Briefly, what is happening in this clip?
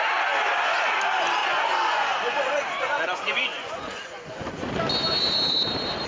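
Pitch-side sound of a football match: shouting voices of players and spectators during a free kick.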